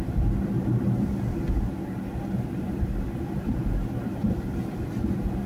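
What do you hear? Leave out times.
Steady low rumble of a car driving along a road, heard from inside the cabin: engine and tyre noise with a faint steady hum.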